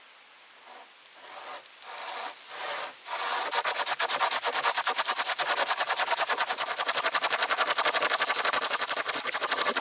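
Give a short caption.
Hand chain saw pulled back and forth through a young beech log: a few slow strokes.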